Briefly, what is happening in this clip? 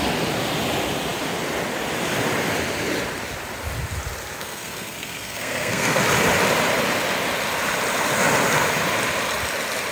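Steady rush of water, waves washing on the shore.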